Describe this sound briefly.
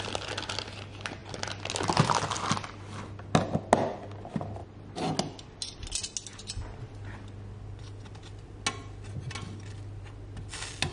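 Plastic bread bag crinkling and rustling in long stretches as sandwich thins are handled and taken out.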